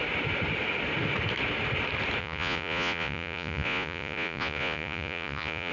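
Plastic courier mailer bag crinkling and crackling as it is picked up and turned over in the hands, in a few sharp crackles over a steady background hiss.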